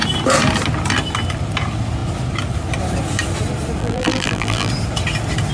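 Street-stall cooking: metal utensils clicking and knocking against a steel pan and plates several times over a steady low rumble, with voices in the background.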